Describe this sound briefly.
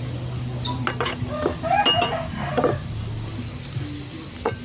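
Metal spatula scraping and clinking against a frying pan as sliced lemongrass fries in soybean oil, sizzling. Sharp clinks come irregularly over the steady frying.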